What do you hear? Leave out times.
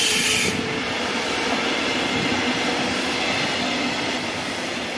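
DB class 146 electric locomotive passing with double-deck coaches: the wheels clatter, and the drive gives a whine that rises slowly in pitch as the train gathers speed.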